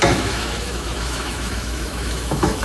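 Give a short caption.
Sliced mushrooms and garlic sizzling faintly in a stainless steel sauté pan as their released liquid cooks off, stirred with a wooden spoon that scrapes and knocks against the pan a few times.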